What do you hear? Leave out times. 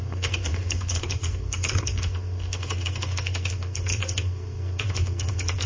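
Computer keyboard typing in short runs of keystrokes with pauses between them, over a steady low hum.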